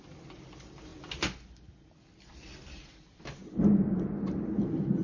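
Thunder in a severe thunderstorm. A sharp crack comes about one and a half seconds in. About four seconds in a loud low rumble breaks in and carries on, with another sharp crack near the end.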